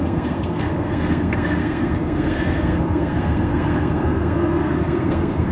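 Steady low rumble with a faint even hum and no distinct events.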